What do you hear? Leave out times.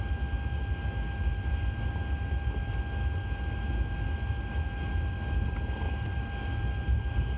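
Flight-deck noise of a Boeing 777-300ER taxiing: a steady low rumble with a constant high hum.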